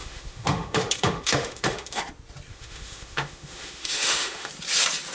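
A metal hand tool strikes and chips at tar-like sound-deadening mat on the car's sheet-metal floor pan. The mat is frozen brittle by dry ice, so it cracks off in pieces. There is a quick run of about eight sharp knocks in the first two seconds, then softer scraping and rustling of loose chips and dry ice pellets near the end.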